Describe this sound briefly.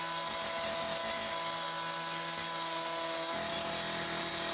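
Two-stroke gas cut-off saw running at high revs, its blade cutting concrete pavers.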